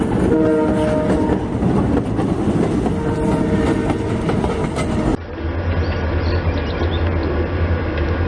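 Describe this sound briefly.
An EMD GP40 diesel locomotive's air horn sounds as the freight passes a grade crossing.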